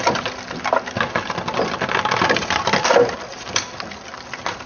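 Dense, irregular crackling and popping of a building fire burning, thinning out after about three seconds.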